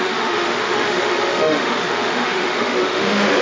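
LotusRC T580P+ quadcopter's four brushless motors and propellers spinning with a steady whirring hum, getting louder about three seconds in as the throttle goes up and the quad lifts off. All four motors are running again after the crash-damaged motor's wire repair.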